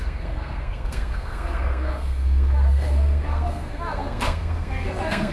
Walking through the market, Traffic Sound
Taitung County, Taiwan